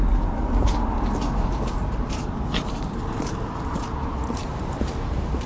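Elevator running: a steady low rumble with light clicks and ticks scattered through it, and one sharper click about halfway in.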